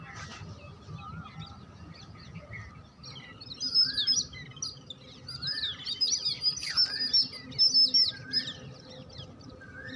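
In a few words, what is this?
bird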